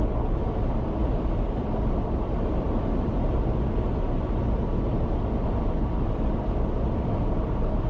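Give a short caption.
Steady rumble of a car driving at highway speed, a low, even road noise from tyres on pavement that holds level throughout.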